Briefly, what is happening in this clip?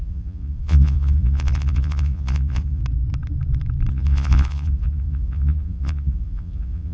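Porsche Macan driving slowly over a rutted sandy dirt track, heard from inside the cabin: a heavy low rumble of tyres and suspension, broken by several bouts of sharp knocks and rattles as the car goes over bumps.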